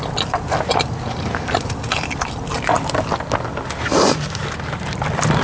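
Close-miked chewing of a Korean corn dog with rice cake: crisp batter crunching and many small mouth clicks. A brief louder rustle a little past three and a half seconds in.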